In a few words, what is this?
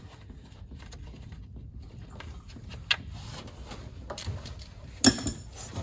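ratchet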